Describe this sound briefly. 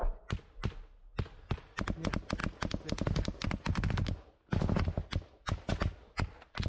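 Heavy automatic small-arms fire: rapid bursts and single shots crack one after another almost without a break.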